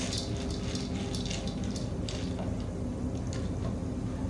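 Popcorn kernels being stirred with a wooden spoon in hot oil in a black wok: a steady light sizzle with scraping and clicking of kernels against the pan, the strokes denser in the first couple of seconds. The kernels are being roasted and have not yet started to pop.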